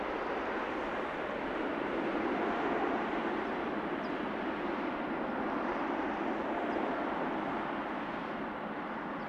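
Jet engines of an Airbus A320 at climb power just after takeoff, a steady rush of noise that fades slightly toward the end and then cuts off abruptly.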